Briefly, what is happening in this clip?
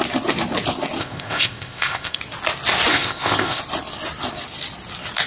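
Hands squeezing and lathering a slightly soaked bar of soap and a sponge in thick foam: wet squelching with many small sharp clicks and crackling pops of the lather.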